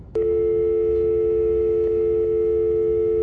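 Telephone dial tone: a steady two-note hum, the 350 and 440 Hz pair of a North American line. It comes in about half a second in and cuts off near the end, with a couple of sharp clicks as it stops.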